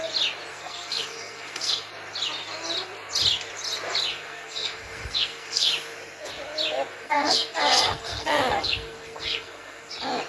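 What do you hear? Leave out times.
Chickens in a flock clucking softly, in short runs, while quick high chirps go on throughout.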